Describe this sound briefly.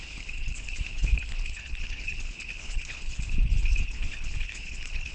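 Steady high chirring of a night insect chorus in an open field.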